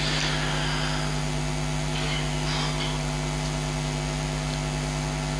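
Steady electrical mains hum with a faint hiss, a low buzz with a few even overtones in the microphone and sound system.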